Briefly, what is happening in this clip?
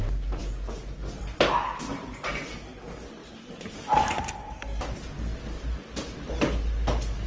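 Irregular clicks, knocks and light rattles of objects being handled, about a dozen sharp strikes with a couple of brief ringing clinks between them.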